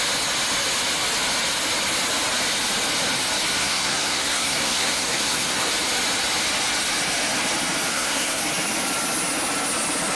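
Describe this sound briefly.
Turbine helicopter idling on the ground with its rotor turning: a loud rush of turbine and rotor noise. Several whines fall steadily in pitch as the engines wind down.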